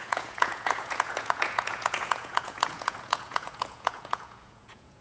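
Brief applause from a small audience, the separate claps distinct rather than blended, thinning out and stopping about four and a half seconds in.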